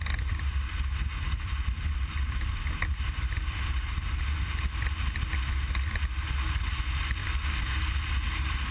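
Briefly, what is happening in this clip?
Ford Explorer prerunner driving fast on a dirt road, heard from inside the cab: a steady heavy rumble of engine and drivetrain under an even hiss of tyres on dirt and wind.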